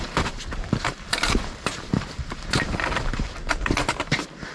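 Hiker's footsteps on a trail: sharp, irregular steps, about two or three a second, dying away near the end.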